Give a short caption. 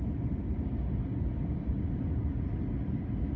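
Steady jet engine and rushing-air noise inside an airliner cabin during the descent to land, with a faint steady tone on top.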